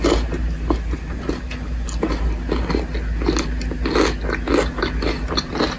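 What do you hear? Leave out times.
A person biting into and chewing a corn dog close to the microphone.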